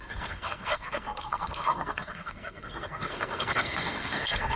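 Dogs at play panting faintly, with small scattered clicks and rustles.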